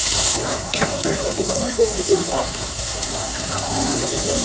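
Meat sizzling on a yakiniku grill, a steady hiss, with voices murmuring in the background.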